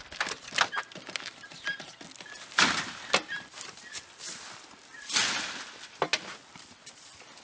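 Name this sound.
shovel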